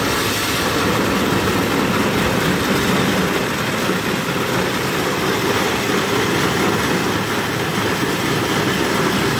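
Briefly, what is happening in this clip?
Conjet Robot 327 hydrodemolition robot stripping concrete with a 1050-bar, 100 L/min ultra-high-pressure water jet: a steady, loud rushing noise of the jet and machinery running without a break.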